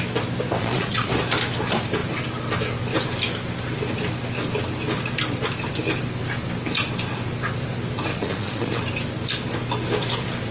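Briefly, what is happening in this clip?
Close-miked eating by hand: chewing, lip smacks and wet mouth clicks, many small irregular clicks with a few louder smacks, over a faint steady low hum.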